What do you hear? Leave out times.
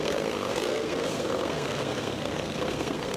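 Motocross bike engine running hard and steady, close to an on-board camera, with other dirt bikes racing alongside in a pack.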